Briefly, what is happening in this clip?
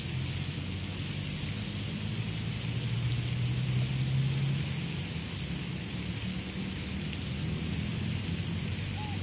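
Steady outdoor background.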